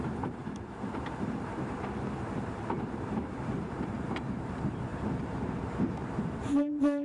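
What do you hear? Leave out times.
TU2 narrow-gauge diesel locomotive's engine running steadily as the locomotive moves off along the track.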